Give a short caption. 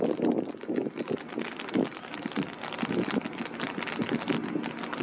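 Rain falling.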